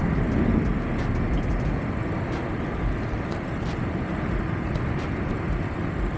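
Motorcycle riding at speed on an open road: a steady rush of wind on the microphone, with the bike's engine running underneath.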